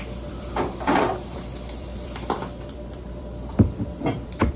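A person drinking water from a glass jar: a run of gulps and swallows, about five or six short sounds, the strongest two low thumps near the end.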